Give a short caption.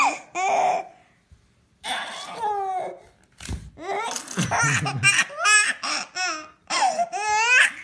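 A baby laughing in repeated bouts of giggles and belly laughs, broken by a few short pauses.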